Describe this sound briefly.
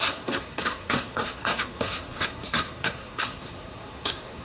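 Wooden chopsticks scraping and tapping sticky natto out of its pack onto a slice of bread.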